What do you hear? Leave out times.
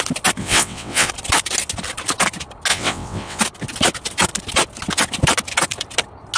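Clear packing tape being handled and pressed along the edges of a cardboard box, making an irregular run of sharp crackles and taps.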